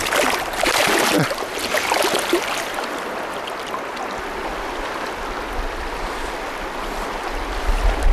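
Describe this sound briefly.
River current flowing.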